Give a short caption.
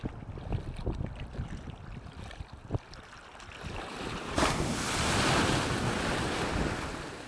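Shallow sea surf washing around the microphone.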